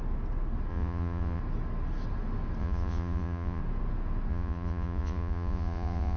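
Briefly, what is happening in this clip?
Loud steady machinery hum and rumble of a stone-fabrication shop, with scattered sharp clicks of a computer mouse.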